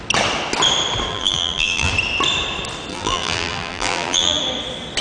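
Badminton rally: rackets hitting a shuttlecock in a quick string of sharp cracks, with sneakers squeaking on the wooden court floor between the shots.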